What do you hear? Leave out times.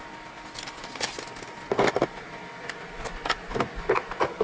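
Irregular clicks and knocks of clear plastic storage boxes and dry hamster biscuits being handled on a table.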